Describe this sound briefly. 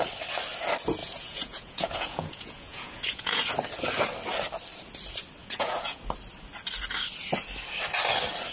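Paper pages of a paperback coloring book being turned and pressed flat by hand: faint, irregular rustles and swishes of paper with occasional sharp flicks.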